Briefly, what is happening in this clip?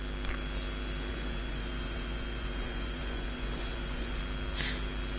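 Steady low electrical hum and hiss from the recording chain, with a thin high whine that wavers slightly.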